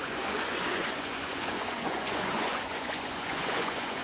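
Small sea waves washing and lapping at the shoreline, with light splashing in the shallows.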